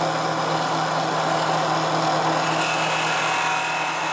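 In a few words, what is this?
wood lathe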